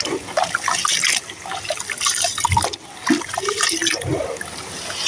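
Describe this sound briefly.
Hands squelching and crumbling wet sand-cement mud in a plastic tub of water, with irregular splashes, drips and gritty crackles.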